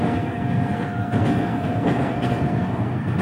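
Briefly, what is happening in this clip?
Train running along the track, heard from aboard: a steady rumble of wheels on rail with light clicks over the rail joints.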